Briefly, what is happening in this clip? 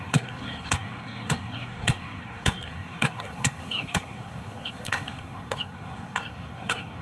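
A knife chopping into a catfish on a river stone.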